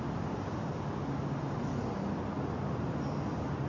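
Steady background noise: an even hiss with a faint low hum underneath, and no distinct events.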